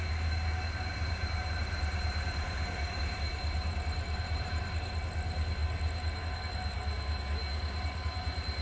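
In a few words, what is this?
train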